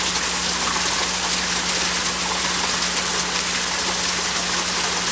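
Steady rushing hiss with a constant low hum under it, with no separate events.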